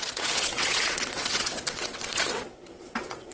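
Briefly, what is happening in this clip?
Instant noodles cooking in an electric hot pot.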